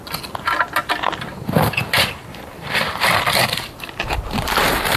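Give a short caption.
Dry snow crunching as gloved hands scoop it up and pack it into a metal pot, in a run of irregular crunches.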